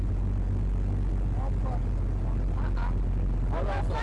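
A truck's engine running with a loud, steady low drone, heard from on board the truck, with faint voices over it.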